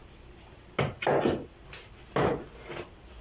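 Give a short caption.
Axe blade levering a board off a wooden pallet: a string of irregular creaks, cracks and knocks from the wood and nails as it is worked loose little by little.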